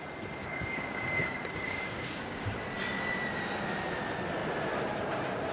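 Steady engine noise with a thin high whine that slowly sinks in pitch, getting gradually louder.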